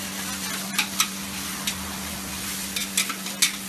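Metal ladle and spatula scraping and clanking against a large wok as noodles are stir-fried, with a few sharp clanks over frying sizzle and a steady low hum.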